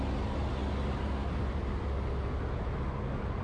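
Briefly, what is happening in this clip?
Wind rush buffeting the camera microphone and tyre noise from an electric motorbike ridden along a road while gathering speed; there is no engine note, since the hub motor is electric.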